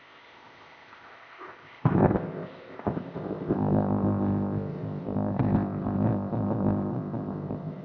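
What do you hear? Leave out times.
Thunder.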